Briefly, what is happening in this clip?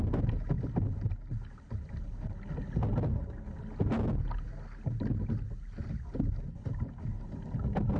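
Edon TS515 sculling boat being rowed at a steady stroke.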